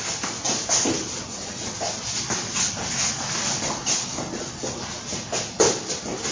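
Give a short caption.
Soft, quick footfalls and scuffs of sneakers on a padded floor mat during a lateral shuffle footwork drill. The steps are faint and come in an uneven run of light taps.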